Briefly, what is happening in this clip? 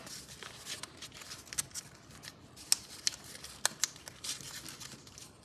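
Sheet of paper being folded and creased by hand: irregular rustling and crinkling with short, sharp creasing strokes throughout.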